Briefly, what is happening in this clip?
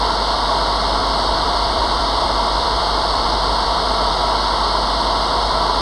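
Hot air rework gun blowing a steady, constant hiss of air onto a phone logic board, heating the board.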